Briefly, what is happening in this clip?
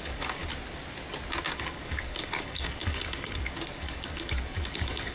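Fairly quiet, irregular clicks of computer keyboard keys being pressed one at a time, with some low thumps underneath.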